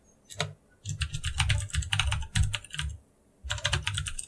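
Typing on a computer keyboard: a single keystroke just under half a second in, then two quick runs of keystrokes with a short pause between them.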